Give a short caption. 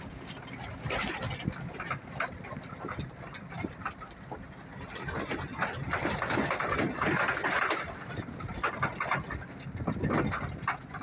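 Truck running downhill, its engine noise mixed with rattling, swelling loud several times and easing off in between.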